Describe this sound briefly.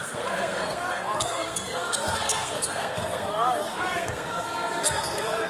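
A basketball being dribbled and bouncing on a hardwood gym floor during a game, under steady indistinct chatter and calls from players and spectators.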